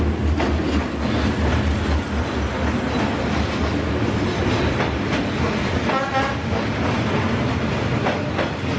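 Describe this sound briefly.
Diesel-hauled passenger train passing close by on the street track, with a steady rumble and repeated clickety-clack of the wheels over the rail joints.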